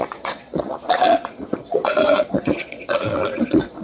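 Two people gulping and swallowing iced drinks from glass mugs, in a run of irregular gulps.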